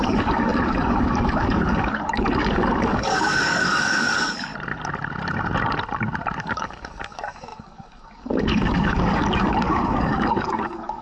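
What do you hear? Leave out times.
Scuba diver breathing through a regulator underwater: a short hissing inhale through the regulator.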